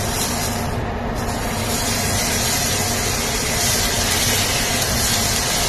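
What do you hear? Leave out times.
Whole eggplants with water droplets on their skins sizzling in a hot pan, a steady hiss.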